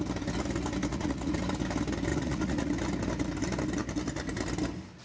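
A carbureted 408 cubic-inch small-block Ford Windsor V8 stroker, built on a 351W, idling steadily on an engine test stand at about 1,000 rpm, with a fast, even run of firing pulses. Near the end it is switched off and cuts out suddenly.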